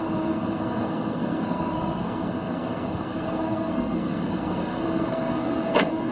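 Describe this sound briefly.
Kobelco SK235SR hydraulic excavator running steadily as it works, engine and hydraulics with a whine that comes and goes as the boom and bucket move.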